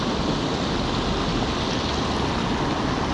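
Water pouring over a low concrete dam, a steady rushing hiss.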